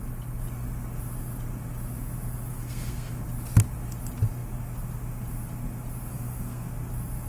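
A steady low hum in the background, with a single computer mouse click about three and a half seconds in and a fainter click shortly after.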